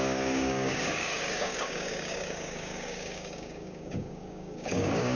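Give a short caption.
Handheld power drill drilling into masonry, its motor pitch sagging and recovering again and again as the bit bites.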